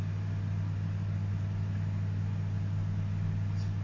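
A steady low hum, with a faint tick near the end.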